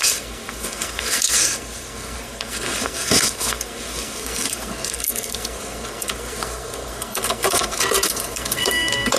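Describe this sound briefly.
A car key ring jangling and clicking as the key is put into the 2004 Subaru Impreza's ignition.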